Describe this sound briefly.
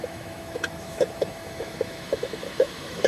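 Light knocks and clicks of a large white pyranometer shield being handled and seated over an Eppley SPP pyranometer.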